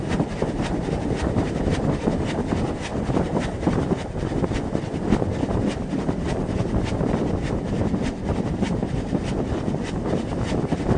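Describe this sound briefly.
Rebuilt Bulleid Battle of Britain class steam locomotive running along the line with a steady, rapid clatter, mixed with wind rushing over the microphone.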